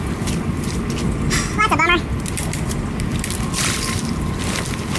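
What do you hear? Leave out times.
Plastic sheeting being dragged and crinkled off a hole and dead tree branches being handled, with scattered knocks and snaps of wood.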